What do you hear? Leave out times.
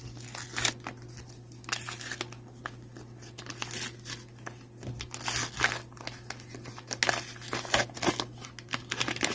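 A Pokémon card pack's plastic wrapper being torn open and crinkled by hand.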